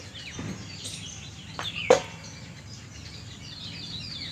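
Birds chirping again and again over a low rural background, with one sharp knock about two seconds in, the loudest sound.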